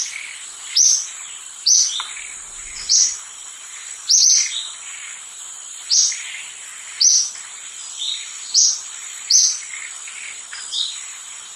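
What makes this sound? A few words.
bird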